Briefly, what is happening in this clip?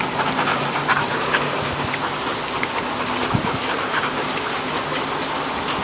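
Two dogs, a Chinese crested powder puff and a mixed-breed dog, playing tug-of-war with a knotted rope toy on grass: quiet scuffling and rustling with many small clicks, and faint dog sounds of play.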